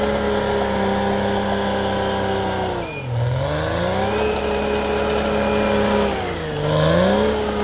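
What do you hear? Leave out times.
Cat D6R XL bulldozer's diesel engine running hard as the dozer pushes soil and brush.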